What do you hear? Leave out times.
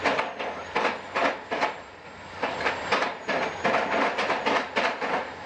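Diesel engines of heavy construction machinery running.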